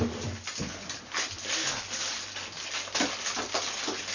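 A toddler's brief wordless cooing sound near the start, then light clicking and rustling as small plastic toy pieces are handled on a table.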